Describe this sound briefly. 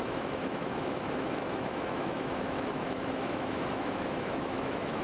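Electric motor and propeller noise of an FPV model aircraft in flight, heard through its onboard camera.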